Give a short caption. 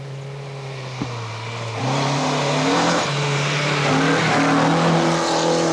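Rally cars at full throttle on a gravel stage, the engine note stepping up and down with gear changes over a hiss of tyres on loose dirt.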